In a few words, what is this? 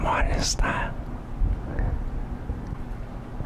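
whisper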